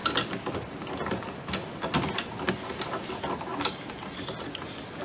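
A small electrical plug being worked loose from its socket by hand: irregular small clicks, rattles and scrapes of its latch and housing.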